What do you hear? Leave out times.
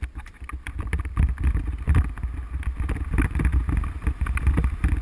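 Mountain bike riding along a dirt forest trail, heard from a GoPro on the rider: wind rumbling on the microphone over tyre noise, with the bike's rattles and knocks over the bumps.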